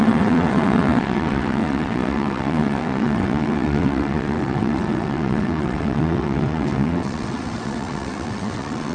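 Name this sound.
ship machinery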